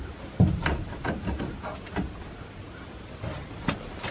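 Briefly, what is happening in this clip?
Irregular light knocks, taps and scrapes of a wooden shutter being handled and pressed against a plank wall. Several short high bird chirps are heard now and then.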